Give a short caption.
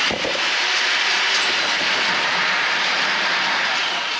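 Handheld power tool cutting through a ribbed metal roofing panel.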